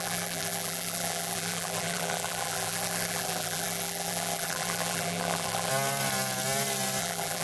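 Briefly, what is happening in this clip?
Mitsubishi backpack brush cutter running steadily with its nylon-line head cutting grass; the engine note wavers a little as the line meets the grass.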